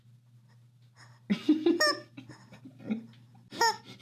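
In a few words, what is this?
rubber chicken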